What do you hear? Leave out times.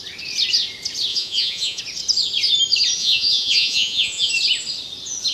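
Many small birds chirping and singing at once, a dense, unbroken chorus of quick high notes.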